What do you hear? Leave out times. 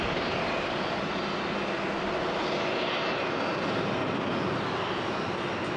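Pegasus Airlines Airbus A321neo jet airliner at takeoff power. The twin turbofans make a continuous, steady roar, swelling and easing a little, as it rolls down the runway, lifts off and climbs away.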